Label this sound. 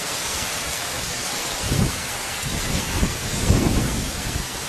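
wind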